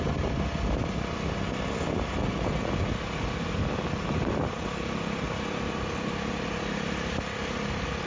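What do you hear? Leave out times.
Motorcycle engine running steadily while the bike is ridden, with a low rumble underneath and a few sharp knocks here and there.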